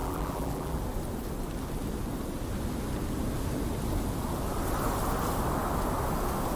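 Blizzard wind howling steadily, with a gust swelling about four seconds in and easing near the end.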